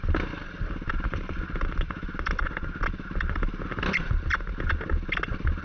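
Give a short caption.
Dirt bike engine running over rough rock.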